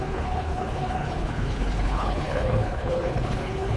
Rue LIB, Dakar, Senegal - distant chanting